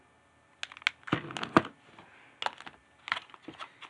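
Clear plastic clamshell packages of wax bars being handled and shuffled: light plastic clicks and crinkles beginning almost a second in, with a longer rustle about one and a half seconds in.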